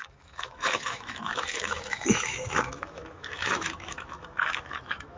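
Plastic bag and bubble wrap crinkling and rustling irregularly while a new coolant reservoir cap is pulled out of the packaging. It starts about half a second in and dies away near the end.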